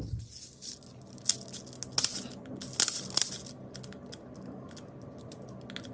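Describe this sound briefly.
Clear plastic airsoft BB speed loader being handled and worked.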